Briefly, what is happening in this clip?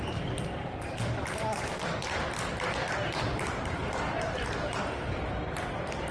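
Table tennis balls clicking off paddles and tables.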